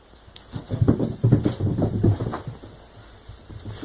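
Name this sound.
squeaky toy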